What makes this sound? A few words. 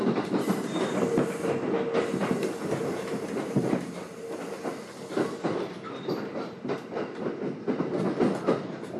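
electric train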